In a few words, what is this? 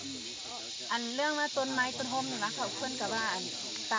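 speech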